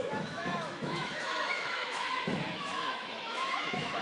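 Spectators in a gymnasium shouting and cheering, several voices at once, growing louder about a second in, with a few thuds.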